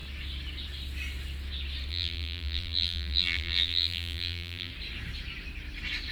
豐田里, Taitung City - Train traveling through
Under the bridge, Birdsong Traffic Sound, Train traveling through